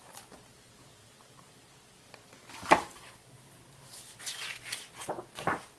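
A page of a hardcover picture book being turned by hand: one sharp click about two and a half seconds in, then a few short papery rustles as the page goes over.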